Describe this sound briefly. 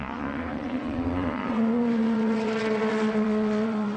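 Škoda 130 LR race car's four-cylinder engine driven hard on the circuit, its pitch climbing and stepping as it goes up and down through the gears.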